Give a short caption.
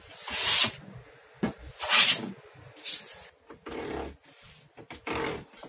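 Hand saw cutting a kerf into a wooden saw-handle blank for the saw plate. It makes slow, uneven back-and-forth strokes, each a rasping hiss with short pauses between.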